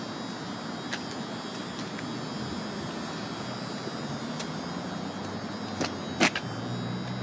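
Steady background hiss and hum with a few short clicks, the loudest about two-thirds of the way in.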